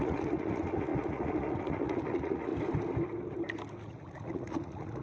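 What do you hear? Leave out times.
Engine of a small motorized outrigger fishing boat running under way with rapid, even firing pulses.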